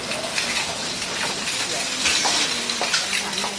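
Busy shop ambience: a dense wash of clattering and clinking, such as shopping trolleys and bottles, with faint voices in the background.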